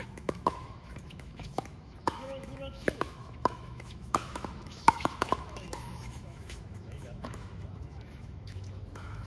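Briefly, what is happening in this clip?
Pickleball paddles striking the plastic ball.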